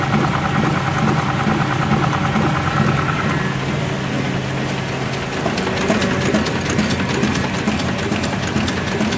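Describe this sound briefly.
KBA Rapida 74 four-colour sheetfed offset printing press with coating unit, running steadily. It gives a loud, even mechanical drone with a constant low hum.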